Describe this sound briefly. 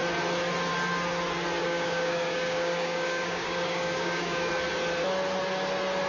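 Vacuum cleaner motor running steadily with a whine, blowing air through a hose to inflate a giant ball.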